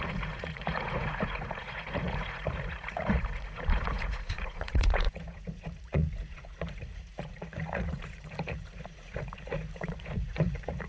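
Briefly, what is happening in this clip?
Kayak paddling: paddle strokes and splashing water, with many sharp knocks and clicks and a few heavy low thumps.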